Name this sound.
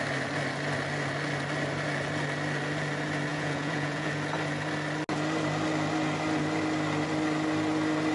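knife chopping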